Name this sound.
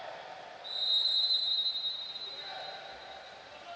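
whistle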